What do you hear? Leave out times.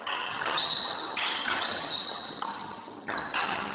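Table tennis rally.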